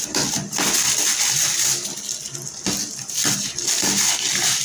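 A knife cutting into a salted herring: irregular small crunching and scraping sounds with a few sharper clicks.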